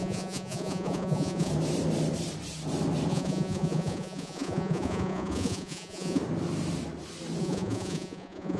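Sanding in repeated strokes, a rough scraping over a steady low hum, broken by short pauses every second or two.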